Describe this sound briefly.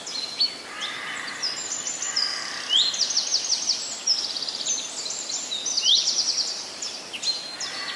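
Songbirds singing and calling: a constant run of short high chirps and quick trills, several birds overlapping.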